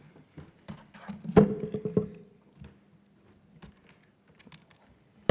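Handling noise of a laptop and its cable on a wooden lectern: small clicks and rattles, with two loud knocks, about one and a half seconds in and near the end, each followed by a brief ringing hum.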